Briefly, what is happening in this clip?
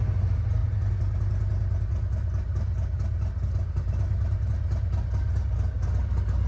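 Harley-Davidson Road Glide Special's 131-cubic-inch V-twin idling steadily.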